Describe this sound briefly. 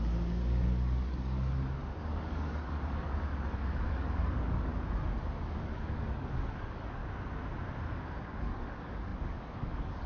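Outdoor road-traffic sound.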